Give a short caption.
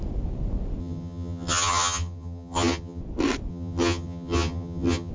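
Close-up eating sounds.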